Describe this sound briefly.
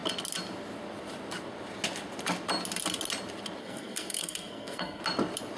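Socket ratchet clicking in short runs, with small metallic clinks, as the head bolts of a Track C1 piston pump get a final tightening.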